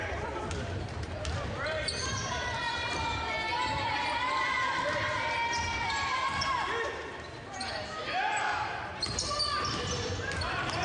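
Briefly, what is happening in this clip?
Many spectators' voices overlapping in a gymnasium, with a basketball bouncing on the hardwood court during play.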